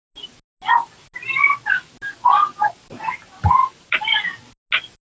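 A cat meowing faintly: a string of short calls, each bending up and down in pitch.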